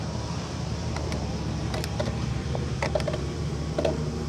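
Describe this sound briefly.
Pigeons pecking at the ground close to the microphone: a handful of sharp, irregular taps.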